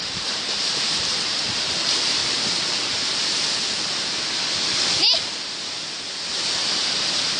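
Steady outdoor rushing noise, even and unbroken, with one short spoken word about five seconds in.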